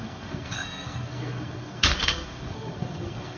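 Loaded barbell with bumper plates on a gym floor: a faint metallic clink about half a second in, then one heavy thud of the bar coming down about one and a half seconds in, over steady gym background noise.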